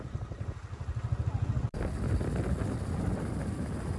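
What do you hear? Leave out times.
Motorcycle engine running under way with a low, pulsing rumble, mixed with wind buffeting the microphone.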